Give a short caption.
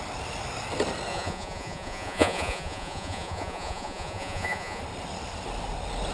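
Electric 1/8-scale off-road RC buggies running on the track: a steady hiss of tyres and motors.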